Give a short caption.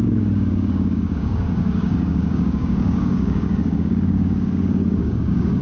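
ATV engines in deep mud: one engine revs up and down repeatedly as the quad pushes through the mud hole, over the steady running of another ATV nearby.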